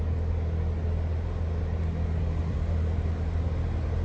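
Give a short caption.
GM diesel locomotive engine running with a steady low drone.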